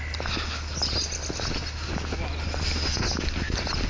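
Footsteps on brick and cobble paving, an irregular series of sharp steps at walking pace, with a few bird calls in the background.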